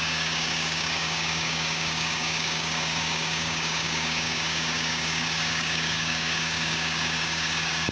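Toyota Avanza/Xenia engine idling steadily with the air-conditioning compressor running, its newly fitted magnetic clutch engaged and turning the compressor. A single light click near the end.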